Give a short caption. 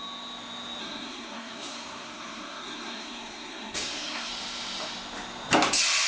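Doosan MV6030 vertical machining center running with a steady hum and a thin high whine.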